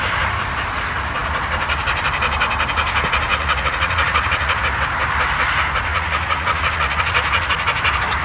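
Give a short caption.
A Kars shepherd dog panting steadily and faintly, with rapid, even breaths.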